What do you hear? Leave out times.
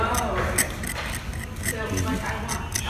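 A knife blade scraping and cutting into a block of compacted sand, in a quick run of short scrapes.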